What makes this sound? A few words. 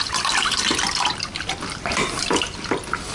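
liquid pouring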